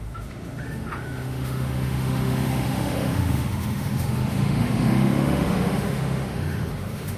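Motor vehicle engine passing close by, its low hum swelling to a peak midway and then fading.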